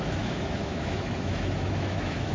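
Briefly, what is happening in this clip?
Diced chayote cooking in a frying pan with a steady sizzling hiss while a wooden spoon stirs it.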